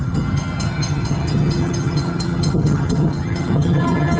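Grade-crossing warning bell ringing in rapid, even strikes as the crossing activates for an approaching train. About three and a half seconds in, the train's air horn comes in, sounding a steady chord of several notes over a low rumble.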